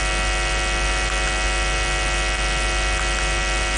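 Steady electrical mains hum: a low drone with a stack of steady higher tones above it, and two faint ticks, about a second in and near the end.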